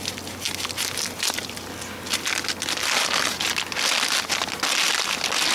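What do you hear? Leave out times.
Plastic bag being cut open with a knife and pulled off a buried jar. It crinkles.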